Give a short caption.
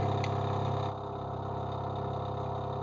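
TRAK DPM RX2 bed mill's spindle running with a 5/8 in end mill, taking a side cut in a metal part.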